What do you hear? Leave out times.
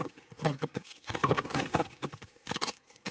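Rapid, irregular knocks and scrapes.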